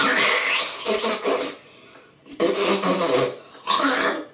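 A boy gagging and retching over a spit bowl: three loud heaves, the first the longest at over a second, the last short. It is his gag reflex at a foul-tasting jelly bean, which he takes for buttered popcorn.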